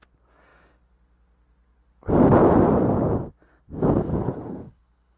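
A man breathing deeply close to the microphone: a long, loud breath, then a second shorter one about half a second later. A faint click comes just before.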